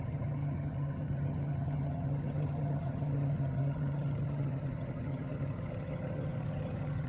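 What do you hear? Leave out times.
Farm tractor's diesel engine running steadily under load as it plows a flooded paddy field.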